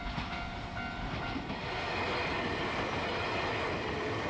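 Electric commuter train passing over a level crossing, its wheels clacking on the rails, while the crossing's warning bell rings.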